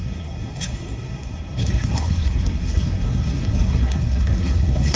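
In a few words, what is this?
dough mixing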